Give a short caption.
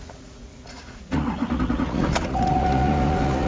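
Two clicks of the key in the ignition.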